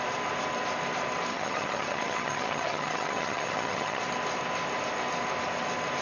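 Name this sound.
lathe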